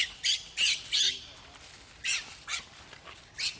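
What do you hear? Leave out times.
Baby macaque giving short, high-pitched squeals in quick runs, about a dozen in all. They are distress cries while its mother drags it along the ground.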